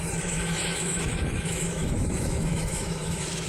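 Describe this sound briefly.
Air Tractor AT-802 air tanker's turboprop engine running steadily on the ground, a constant loud droning hum.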